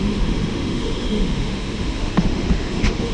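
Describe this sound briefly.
Steady rushing of an artificial waterfall cascading over rocks into a pool.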